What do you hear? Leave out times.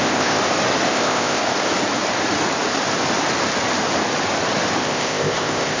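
Steady rush of running water, an even noise with no breaks or distinct events.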